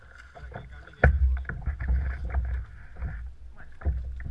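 Boots splashing through shallow water as a man in waders wades beside a plastic sit-on-top kayak and handles it, with knocks on the hollow hull, the loudest a sharp knock about a second in, over a steady low rumble.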